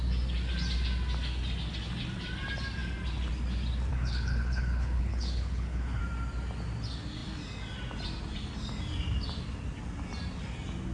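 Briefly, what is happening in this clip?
Small birds chirping and calling.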